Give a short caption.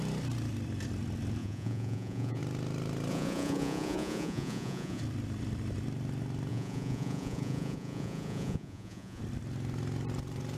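Harley-Davidson Sportster 72's 1200 cc V-twin engine running as the motorcycle is ridden, heard from the rider's position.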